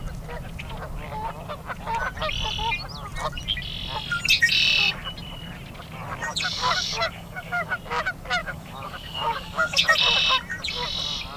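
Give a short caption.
A low rumble with a few faint high bird chirps.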